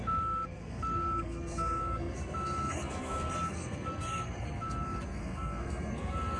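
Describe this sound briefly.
Shantui DH17C3 crawler bulldozer's engine running steadily.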